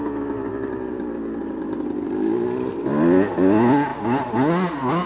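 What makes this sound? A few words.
dirt bike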